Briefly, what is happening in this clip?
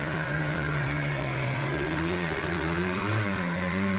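1994 Yamaha Blaster 200's single-cylinder two-stroke engine running under way.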